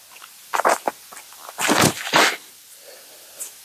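A disc golfer's steps and throw from a concrete tee pad: a couple of short scuffs just under a second in, then a louder rush of noise around two seconds in as the disc is thrown.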